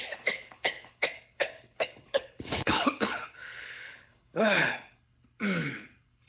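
A man coughing hard: a fast run of short hacking coughs, about three a second, then a breathy gasp and two longer coughs that fall in pitch, with one more cough near the end.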